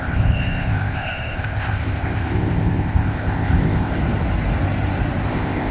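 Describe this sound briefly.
A Kaystar Pioneer45 4WD all-terrain forklift's engine running steadily as the machine drives through mud.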